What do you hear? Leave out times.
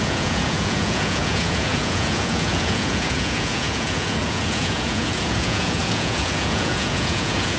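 An almond cracking and sieving line running: a loud, steady, dense rattle of almond shells and kernel pieces pouring over vibrating sieves and chutes, over a low machine hum.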